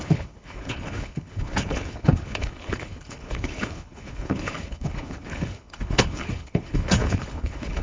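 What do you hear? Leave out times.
Someone jumping on a trampoline.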